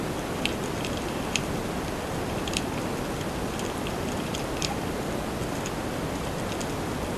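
Underwater ambience: a steady low rush of moving water with many irregular sharp clicks and crackles scattered through it, several a second.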